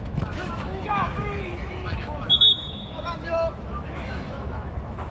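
Players' voices and shouts carrying across an open football pitch. A short, high whistle blast comes about two and a half seconds in, and there is a sharp knock at the very start.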